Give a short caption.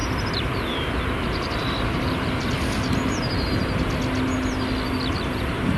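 Small songbirds chirping.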